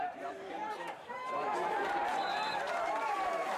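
Crowd of spectators shouting and cheering, many voices at once, growing louder about one and a half seconds in.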